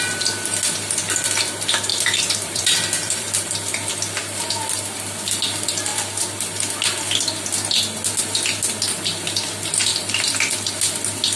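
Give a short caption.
Gram-flour dumplings for kadhi frying in hot oil in an iron kadai, a steady sizzle with frequent small clinks of a slotted spoon against the pan.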